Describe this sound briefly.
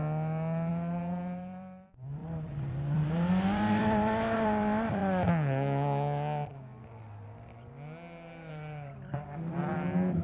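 Group N Vauxhall Astra GSi rally car's engine revving hard, its pitch climbing and dropping over and over as it is driven flat out through corners.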